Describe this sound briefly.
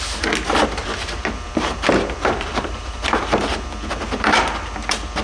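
Plastic radiator fan shroud being worked loose and lifted out past the fan: irregular knocks, clunks and scrapes of plastic against the radiator and fan.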